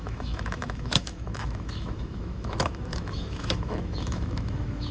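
Scattered small clicks and rattles of a motorcycle clutch lever and cable being worked by hand at the handlebar perch, over a steady low rumble.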